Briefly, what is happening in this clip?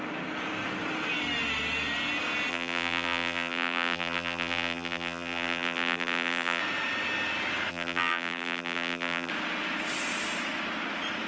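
Large tracked excavator working under load: a diesel engine running steadily, with a hydraulic whine that rises and falls in pitch as the machine lifts and swings a heavy granite block.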